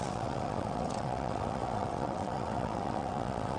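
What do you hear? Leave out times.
A car running steadily: a low engine hum under an even rumble.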